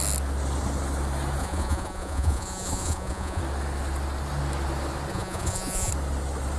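Outboard motor running steadily at trolling speed, with water rushing in the boat's wake. Three short hisses come about three seconds apart.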